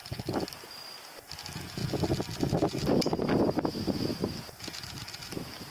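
Wind gusting and rumbling on the microphone, rising about one and a half seconds in and easing off near the end, over a thin, steady, high insect trill.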